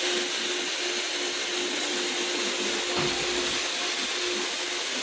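Vacuum cleaner running steadily: a constant hum over rushing-air hiss, with a brief low bump about three seconds in.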